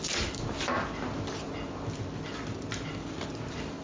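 Tarot cards being handled and drawn from the deck: a few sharp snaps and taps in the first second, then only faint occasional ticks.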